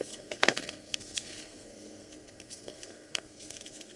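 Small plastic sachet being handled and opened: light crinkling with a few sharp clicks in the first second and a half and one more a little after three seconds.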